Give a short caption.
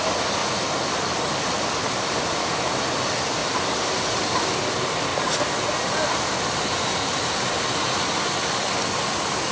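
Fire truck running its pump while a hose pours water onto pavement: a steady rushing noise that holds evenly throughout, with a crowd chattering.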